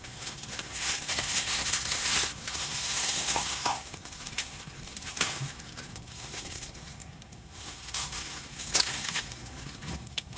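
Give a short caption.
Irregular bouts of rustling and crinkling.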